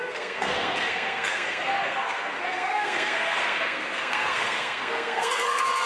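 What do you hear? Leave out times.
Voices calling out over an ice hockey game in an echoing indoor rink.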